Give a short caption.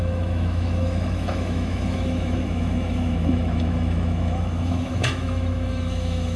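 Heavy construction machinery engine running steadily with a low hum.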